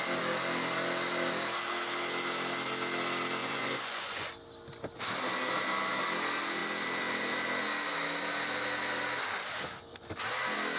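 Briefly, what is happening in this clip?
Corded electric jigsaw cutting a curve through a thick weathered wooden board.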